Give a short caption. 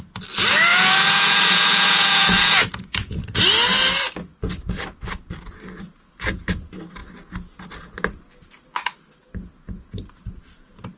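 Power drill with a thin bit boring pilot screw holes into a plastic kayak deck.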